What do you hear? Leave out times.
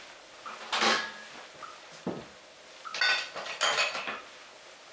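A ceramic baking dish and a metal baking tray being moved and set down on a kitchen counter: several separate knocks and clatters.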